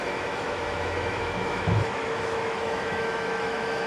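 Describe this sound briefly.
Electric heat gun running steadily, its fan giving an even blowing noise with a constant hum.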